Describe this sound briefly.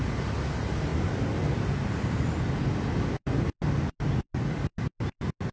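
Motorcycles and a car driving through a flooded road: a steady, noisy wash of splashing water and engines.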